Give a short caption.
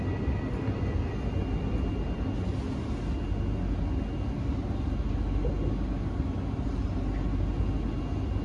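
Cabin noise inside a Kawasaki–CRRC Sifang C151C metro train as it slows and stops at a station platform.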